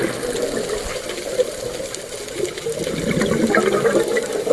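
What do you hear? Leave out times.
Scuba diver breathing through a regulator, recorded underwater.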